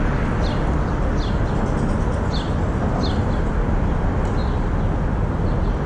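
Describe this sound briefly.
Steady low rumble of city traffic, with a small bird chirping over and over, short falling chirps one after another.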